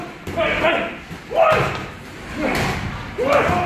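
Boxing gloves landing punches during sparring: sharp thuds about once a second, each mixed with short vocal sounds, shouts or grunts, in an echoing gym.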